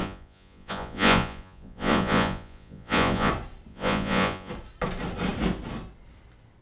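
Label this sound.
wood scraping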